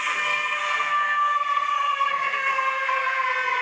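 A long siren-like wail holding one note with rich overtones, slowly falling in pitch, playing as part of a dance soundtrack.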